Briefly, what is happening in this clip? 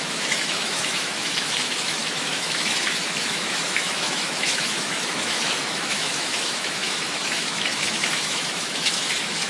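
Heavy rain falling steadily: a dense, even hiss peppered with many sharp little drop ticks.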